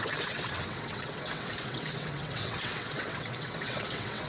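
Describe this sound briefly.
Water from a hose running steadily onto an opened radiator core and trickling down through its tubes, which are being rodded and flushed clean. There are a few faint clicks.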